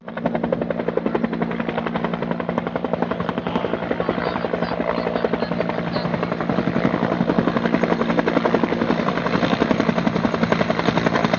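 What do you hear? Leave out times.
Firefighting helicopter with a slung water bucket.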